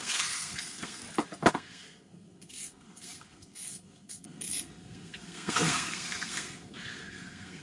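Fishing reel's drag giving out line in a series of short, high-pitched spurts after a few sharp clicks, the sign of a fish taking the lure. Near the end comes a low groan that falls in pitch.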